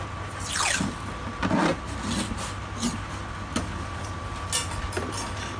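Masking tape pulled off its roll with a short rip about half a second in, then torn off. After that, hands press and smooth the strip onto a hard plastic tool case with light taps and rubs.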